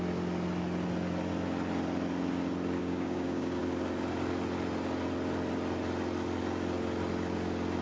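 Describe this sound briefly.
Single-engine propeller plane's piston engine running steadily at low power, heard from the cockpit of an RV-6 homebuilt.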